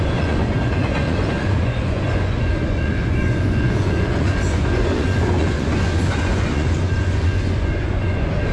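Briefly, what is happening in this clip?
Double-stack container train's well cars rolling over a level crossing: a steady loud rumble with wheel clatter. The crossing bell rings on as a steady high tone.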